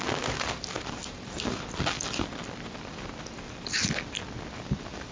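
A monkey biting into and chewing a piece of watermelon: a wet crunch at the start, small clicks of chewing, then another loud crunching bite about three and a half seconds in.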